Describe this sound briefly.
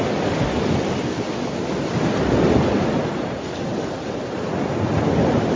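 Ocean surf.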